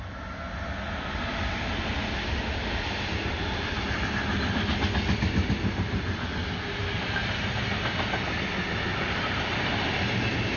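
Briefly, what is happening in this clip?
Freight train passing close by: an electric locomotive hauling a long string of covered hopper wagons.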